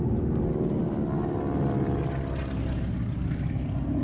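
Propeller aircraft flying past, its engine drone falling slightly in pitch as it goes by.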